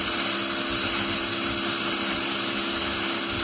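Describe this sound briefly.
Electric pressure washer running steadily, with the motor and pump humming under the hiss of the high-pressure jet striking concrete.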